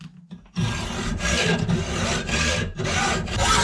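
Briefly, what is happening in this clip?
Hacksaw cutting through a bolt clamped in a bench vise, in rapid steady back-and-forth strokes.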